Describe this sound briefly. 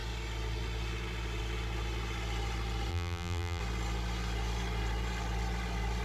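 Farm tractor engine idling steadily.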